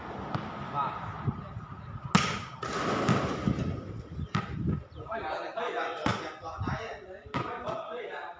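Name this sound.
ball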